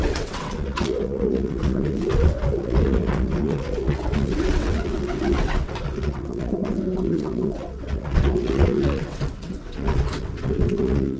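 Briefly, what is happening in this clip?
A flock of domestic pigeons cooing continuously, the calls overlapping and pulsing.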